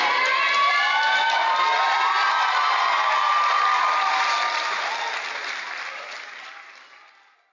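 A theatre audience applauding and cheering, many voices shouting and whooping over the clapping. It fades away over the last few seconds to silence.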